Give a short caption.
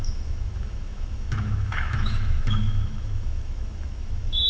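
Volleyball being played in a gymnasium: a steady low hum fills the hall.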